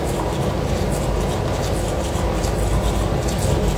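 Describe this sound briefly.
A steady low rumbling hum, with faint small clicks and mouth noises of eating over it.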